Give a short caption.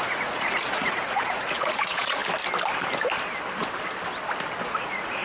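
River water splashing and trickling in irregular spells, with small sharp clicks and knocks among the splashes.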